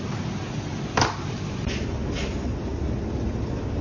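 Steady low background rumble, with a single sharp knock about a second in and two faint ticks soon after.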